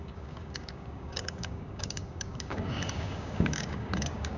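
Small hand ratchet with a Torx bit clicking in quick, irregular runs as the stator's mounting bolts are backed out.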